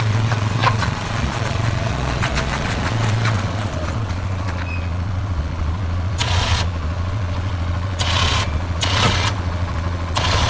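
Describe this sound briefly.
2006 Arctic Cat 500 ATV's single-cylinder four-stroke engine running as the quad is driven around.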